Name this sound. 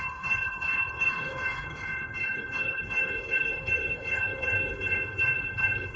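crossing bell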